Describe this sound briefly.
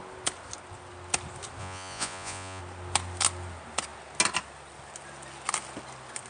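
A cabbage being cut with a knife: irregularly spaced sharp, crisp snaps and cracks.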